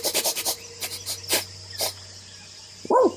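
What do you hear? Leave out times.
A steady chirring of crickets or insects runs under scattered faint clicks and rustling.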